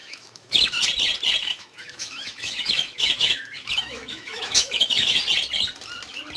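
A flock of budgerigars chattering and chirping, a dense run of rapid warbling calls that starts after a brief quiet less than a second in.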